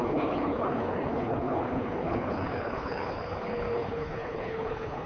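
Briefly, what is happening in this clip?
Onboard sound of a Tokyu 3000 series train's Toshiba IGBT inverter and traction motors: several whining tones fall steadily in pitch as the train slows under regenerative braking.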